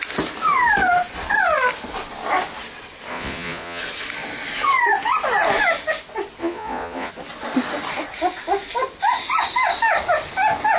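Young boxer puppies whining: two falling cries about half a second in, a cluster of cries around five and a half seconds in, then a quick run of short cries near the end.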